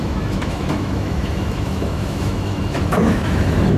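Steady low hum inside an MRT train standing at a station, then about three seconds in a sudden clunk and rush as the train's sliding doors and the platform screen doors open.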